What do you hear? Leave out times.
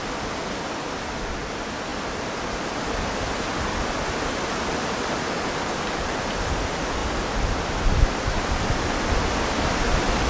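Wind blowing through willow trees.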